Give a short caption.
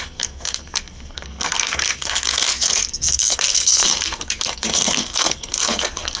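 Plastic wrapper of a Chupa Chups lollipop crinkling as it is handled and pulled off the sweet.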